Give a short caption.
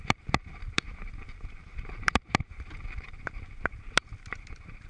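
Mountain bike ridden along a bumpy grass-and-dirt trail: a steady rumble of tyres and wind, with frequent sharp clicks and rattles as the bike jolts over the ground.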